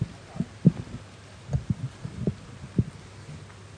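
Irregular low thumps and knocks of microphones being handled as their stands are adjusted, over a faint steady hum from the sound system.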